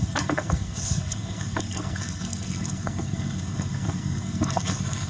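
Hands splashing and squelching in shallow muddy water as someone gropes through the mud, in scattered short splashes, the loudest about half a second in. A steady low rumble runs underneath.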